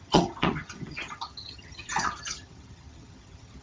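Water poured from a glass beaker into a glass beaker of liquid: a few faint splashes and trickles in the first couple of seconds, then it stops.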